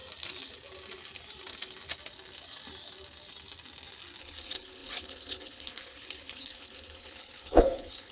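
Chayote shoots frying in a metal wok: a steady sizzling hiss with scattered small ticks and crackles. One heavy knock comes about seven and a half seconds in.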